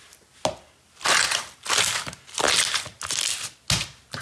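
Hands pressing and squishing a clear, glossy slime, in four noisy squishes about two-thirds of a second apart, with a sharp click about half a second in and another near the end.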